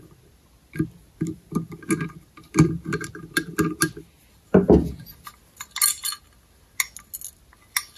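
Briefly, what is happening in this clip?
Screwdriver working a small brass fitting loose inside a disassembled carburetor body: scattered light metal clicks and scrapes.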